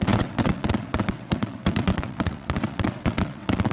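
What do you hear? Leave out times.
Fireworks going off close by: rapid, continuous crackling and popping from sparks bursting overhead.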